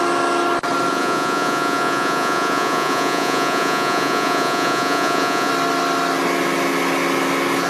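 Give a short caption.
Roadheader running: a steady mechanical hum and whine with several held tones as its cutting head turns and its boom is worked by remote control.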